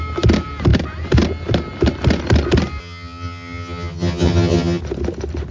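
Light, irregular clicks and taps, two or three a second, from hands handling a plastic toy doll, with a faint steady high tone underneath in stretches.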